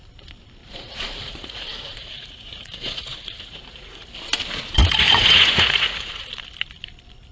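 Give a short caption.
Rustling and scraping right on a camera trap's housing as an elephant's trunk works a leaf over the lens.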